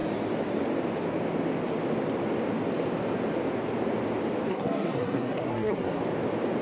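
Steady rumbling background noise of a large hall, with a low hum under it and faint scattered clicks from soroban abacus beads and pencils.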